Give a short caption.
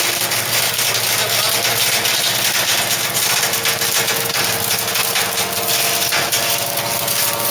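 Enerpat AMB T250 hydraulic baler humming steadily as its ram pushes a compressed bale of steel mattress springs out of the chamber, the spring wire crackling and snapping throughout.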